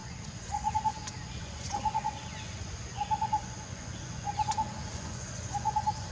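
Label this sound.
bird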